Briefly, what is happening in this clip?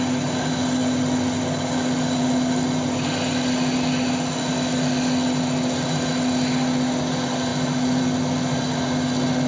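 Goodcut 1530 single-axis double-knife CNC wood lathe running, its cutter hollowing out the inside of a spinning wooden bowl blank: a steady machine hum with one constant low tone, under the hiss of the blade shaving wood.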